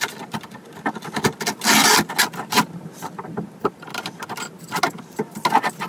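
Hands handling a 3D-printed plastic paddle-wheel drive in a wooden frame: irregular clicks, knocks and rubbing, with a longer scrape about one and a half seconds in.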